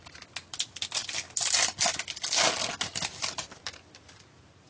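Foil wrapper of a hockey card pack crinkling and tearing as it is ripped open, with small crackles and clicks. The loudest tearing comes about one and a half and two and a half seconds in, and the rustling stops about three and a half seconds in.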